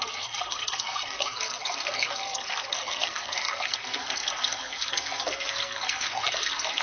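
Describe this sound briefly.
Water trickling and splashing steadily down the tiers of a small homemade cement tabletop waterfall fountain, circulated by a small submersible pump.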